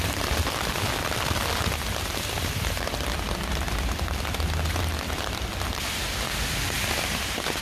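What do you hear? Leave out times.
Heavy rain pouring down steadily in a downpour, with many individual drops ticking sharply close by over a low rumble.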